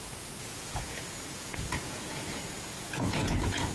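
Handling noise from a handheld camera being moved about: a couple of faint clicks about one and two seconds in, then a louder cluster of knocks and rubbing near the end.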